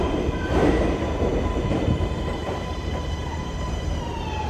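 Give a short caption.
R142A subway car under way: loud wheel-and-rail rumble with clicks over rail joints and some wheel squeal.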